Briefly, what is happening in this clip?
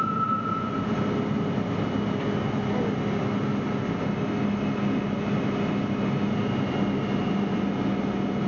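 New York City subway trains in an underground station.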